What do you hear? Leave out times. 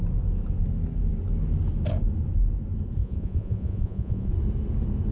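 Audi A7 3.0 TDI V6 diesel driving at about 55 km/h on a wet road, heard from inside the cabin.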